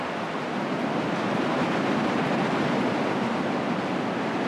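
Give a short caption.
Surf washing onto a sandy beach, a steady rushing noise, with wind buffeting the microphone in a few low thumps.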